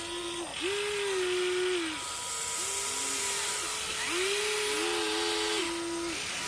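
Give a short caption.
Huina 1594 RC excavator's electric motors whining as it digs and swings its boom.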